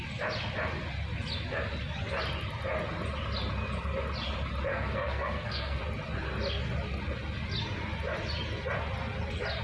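An animal calling over and over in short, sharp calls, about one or two a second, over a steady low rumble.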